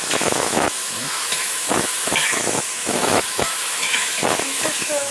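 Onions, garlic and diced tomatoes frying in oil in a steel pot, with a steady sizzle under repeated scrapes of a spoon stirring against the pot.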